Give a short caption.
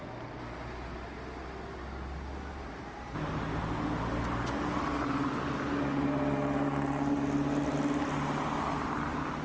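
Diesel bus engines running as buses pull away and pass, a low steady engine note over general traffic noise.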